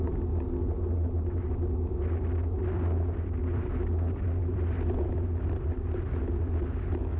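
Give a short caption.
Steady wind rumble on a bike-mounted action camera's microphone together with road noise from a road bike being ridden.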